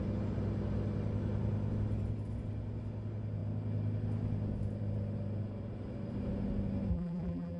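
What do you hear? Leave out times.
Mercedes-Benz Citaro C2 Ü Hybrid bus's diesel engine idling, a steady, even low hum.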